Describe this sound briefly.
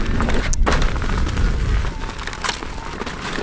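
Veteran Patton electric unicycle riding over a sandy gravel trail: its knobby off-road tyre crunches on the gravel under a steady rumble, with a faint hub-motor whine rising and falling in pitch.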